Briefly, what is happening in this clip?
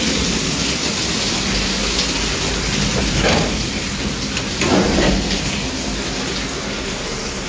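Heavy rain falling steadily.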